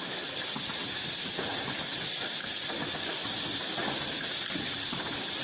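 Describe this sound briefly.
Steady, loud hiss of air from vacuum and pneumatic perfume-filling machinery, unbroken and even throughout.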